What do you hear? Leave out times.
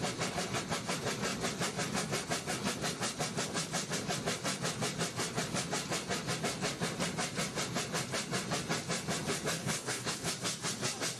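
Two narrow-gauge steam locomotives double-heading a train, heard close up from the leading engine: a steady, rapid run of exhaust beats over the hiss of steam.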